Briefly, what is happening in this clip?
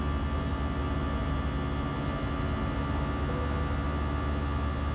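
Cabin noise of an Airbus A320-family airliner climbing under thrust: a steady drone from its CFM56 turbofans and the airflow, with several steady whining tones.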